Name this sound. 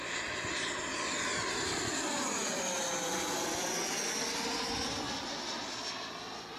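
ducted fan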